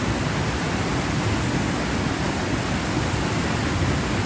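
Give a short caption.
A small river waterfall pouring over rocks into a pool: a steady, deep rush of falling water, unchanging throughout.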